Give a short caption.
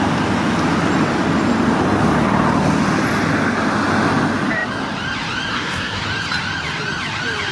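Street traffic passing.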